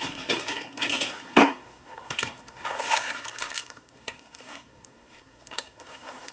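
Stack of loose book pages rustling as they are handled and squared up, with sharp clicks and clacks of metal binder clips being put on to clamp them together.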